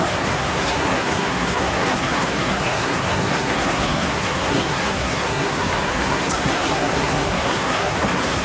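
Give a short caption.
Steady rain falling, with scattered individual drops pattering.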